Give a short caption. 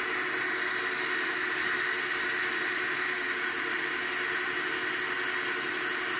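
SuperFlow flowbench running, drawing air through a cylinder head's intake port: a steady rushing roar of air with a constant hum from the bench motors.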